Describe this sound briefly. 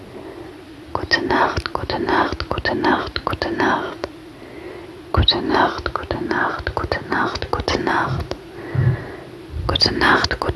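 A woman whispering close to the microphone in three stretches, with many sharp clicks in her whisper, over a faint steady hum.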